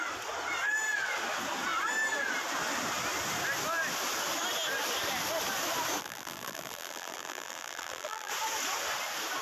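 Surf washing onto a beach under the steady babble of a large crowd of bathers, many voices calling and shouting at once. Three short, high rising-and-falling calls come about a second apart near the start.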